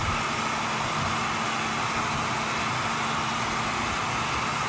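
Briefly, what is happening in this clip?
Heat gun blowing steadily, with a faint motor hum under the rush of air, warming the seat's vinyl so it can be stretched into place.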